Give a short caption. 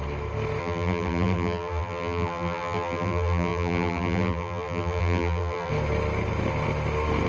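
Three Evinrude 300 V6 two-stroke outboard motors running together steadily while towing a long line of water skiers, heard up close from the tow pylon.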